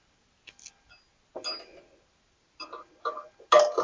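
A few light clicks and taps of tool handling, then near the end a DeWalt cordless driver runs in two short loud bursts with a steady motor whine, backing out a fastener on the Honda EU3000is generator's exhaust.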